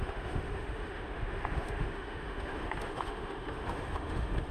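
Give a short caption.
Wind buffeting an action camera's microphone while a mountain bike rolls downhill on a paved road, with tyre rumble and small rattles from the bike.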